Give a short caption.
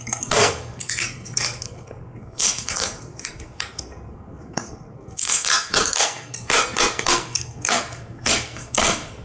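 Duct tape being pulled off the roll and torn.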